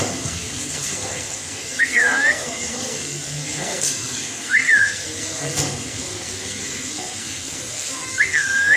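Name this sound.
whistle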